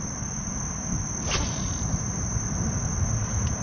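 Steady high-pitched chirring of an insect chorus, with a low rumble underneath and a single sharp click about one and a half seconds in.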